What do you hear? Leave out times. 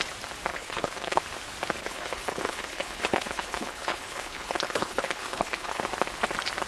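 Steady rain, with many close, sharp drops pattering irregularly over a constant hiss.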